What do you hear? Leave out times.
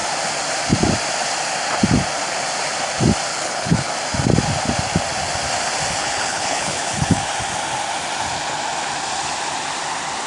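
Steady hiss of a pond fountain's spray splashing onto the water.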